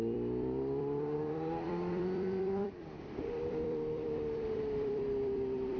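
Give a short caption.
Kawasaki Ninja H2's supercharged inline-four engine running at steady revs while riding.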